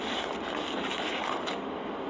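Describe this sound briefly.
Clear plastic clamshell sandwich container being handled and pried open: irregular plastic crackles and sharp snapping clicks.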